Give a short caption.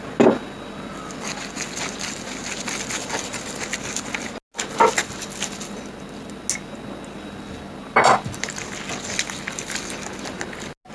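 A gloved hand kneading a minced chicken mixture on a plate: faint, soft squishing.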